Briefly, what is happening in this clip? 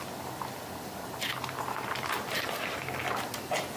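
Kitchen utensils and dishes clinking and tapping.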